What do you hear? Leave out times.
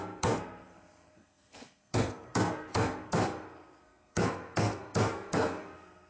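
Hammer driving nails into a timber frame.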